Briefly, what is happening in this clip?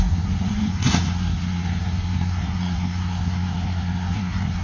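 Hot air balloon inflation fan running steadily, a constant engine hum as it blows cold air into the envelope during cold inflation.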